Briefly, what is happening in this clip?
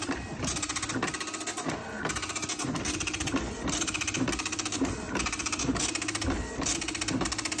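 Panasonic KX-P2124 24-pin dot matrix printer printing a test page, its print head rasping across the paper in rapid repeated passes, line after line.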